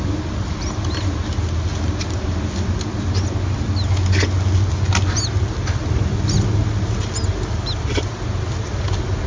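Newly hatched pigeon squab begging to be fed: a scatter of short, high, faint squeaks over a steady low hum.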